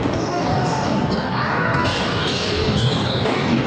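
Basketball game on an indoor court: the ball bouncing on the floor and sneakers squeaking in short high-pitched chirps, over distant players' voices echoing in a large hall.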